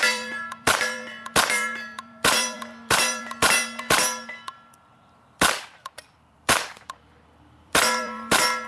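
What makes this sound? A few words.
gunshot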